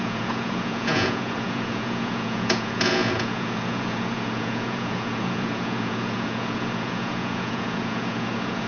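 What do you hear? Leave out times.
Steady low hum over room noise.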